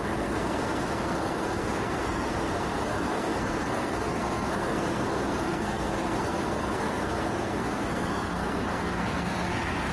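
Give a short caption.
A boat's engine running steadily under way, with a constant low hum, mixed with the rush of wind and water.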